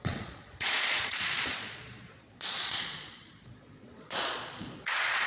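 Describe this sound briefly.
Silat practice: an irregular series of sharp slaps and stamps from hand strikes and bare feet on a tiled floor, each with a short echoing tail.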